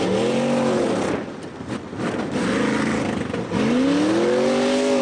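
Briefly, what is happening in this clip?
Race truck engine driven hard around a dirt track, its note climbing and dropping through the gears.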